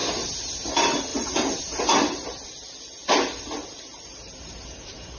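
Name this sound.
shop noise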